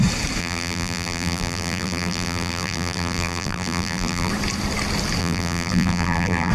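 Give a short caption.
Underwater sound of scuba divers breathing: a steady hiss with several bursts of bubbling as exhaled air leaves the regulators.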